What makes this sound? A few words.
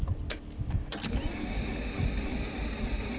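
outboard starter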